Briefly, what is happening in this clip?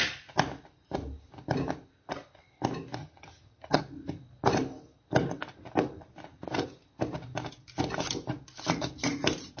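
Wire whisk scraping and clinking against a metal saucepan in quick, uneven strokes as it stirs a thickening cream.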